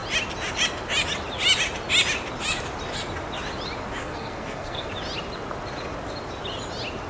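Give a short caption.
Acorn woodpeckers calling: scattered single notes.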